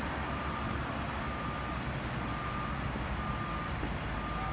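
A vehicle's reversing alarm beeping about once a second, five times, over the low steady rumble of fire truck diesel engines running.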